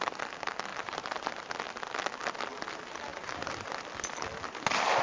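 Rain pattering, with many irregular small ticks over a steady hiss, and a louder rush of noise near the end.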